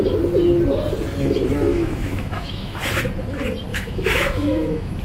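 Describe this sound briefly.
Doves cooing in repeated low, rolling phrases.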